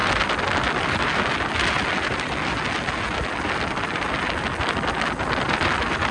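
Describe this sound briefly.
Honda XR250R single-cylinder four-stroke enduro motorcycle riding at road speed, its engine buried under heavy wind noise on the microphone.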